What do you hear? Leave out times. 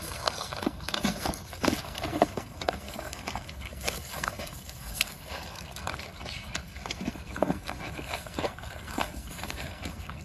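Dogs and puppies eating from plastic bowls: an irregular run of short chewing and lapping clicks and smacks, with the bowls now and then knocking and scraping on the ground.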